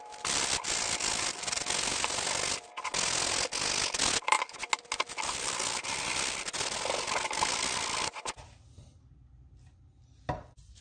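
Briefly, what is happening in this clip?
Sandpaper rubbed by hand along a wooden buck saw frame piece: a scratchy rub in stretches broken by short pauses.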